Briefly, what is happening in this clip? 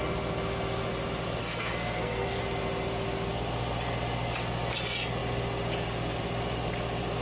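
A JCB telehandler's diesel engine runs steadily while its hydraulic GreenTec LRS2401 circular-saw branch cutter head works in a tree crown, with a humming tone that comes and goes. Short sharp cracks sound now and then as branches are cut.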